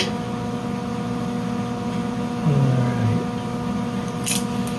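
Steady electrical hum, with a few light clicks of hand tools on steel; the sharpest click comes near the end.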